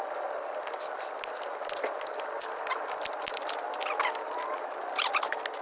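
Small campfire of dry twigs crackling, a scatter of sharp pops and snaps over a steady hiss, densest in the middle, as sticks are pushed into the flames.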